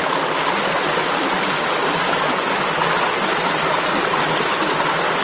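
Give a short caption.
Shallow rocky mountain stream flowing over stones, a steady rushing.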